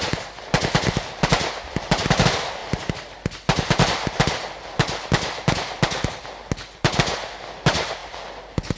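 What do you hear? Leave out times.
Lesli Dezemberfest 512-shot, 20 mm calibre firework battery firing shot after shot.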